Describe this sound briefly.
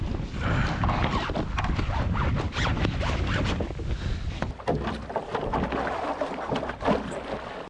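Wind buffeting the microphone over the splash and slosh of water around a stand-up paddle board and its paddle.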